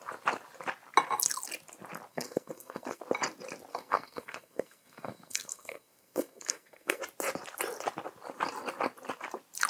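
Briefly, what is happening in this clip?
Close-miked chewing and wet mouth clicks of a person eating spoonfuls of soft, saucy spicy stir-fried tofu (dubu duruchigi), with a couple of short lulls between mouthfuls.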